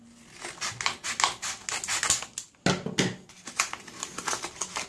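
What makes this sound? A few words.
envelope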